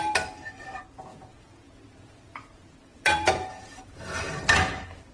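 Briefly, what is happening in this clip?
Metal spoon clinking and scraping against a frying pan and a ceramic serving dish while sauce is spooned out.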